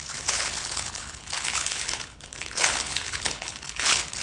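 Clear plastic packaging bag crinkling as it is handled and pressed flat, in several irregular bursts.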